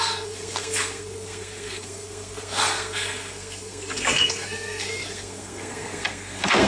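A door being worked: soft scuffs and rustles, a short squeaky creak about four and a half seconds in, a click, then a louder thud of the door shutting near the end, over a steady low hum.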